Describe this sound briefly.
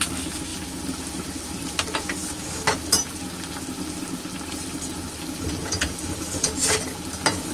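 Food sizzling in a Le Creuset enameled cast-iron pot on a gas burner while a wooden spoon stirs it, with scattered clicks and knocks of the spoon against the pot.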